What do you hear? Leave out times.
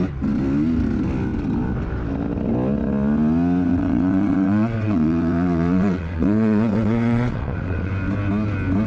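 KTM enduro dirt bike's engine under way, the revs rising and falling again and again with throttle and gear changes.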